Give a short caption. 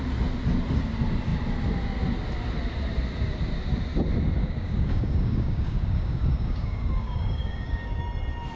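London Underground S7 Stock District line train pulling into the platform and braking to a stop, its motor whine falling in pitch over a steady rumble of wheels on rails.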